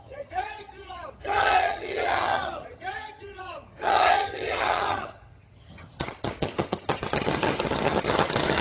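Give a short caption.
A crowd shouting slogans in unison.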